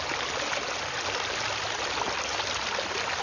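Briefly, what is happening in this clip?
Shallow rocky stream running fast over stones and small drops: a steady, even rush of splashing water, bright and hissy with little low rumble.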